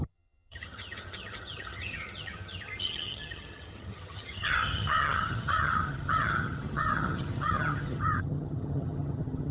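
Birds calling: first a run of quick, high, downward-sweeping chirps, then about eight louder repeated calls at roughly two a second, which stop a couple of seconds before the end, leaving a low steady background noise.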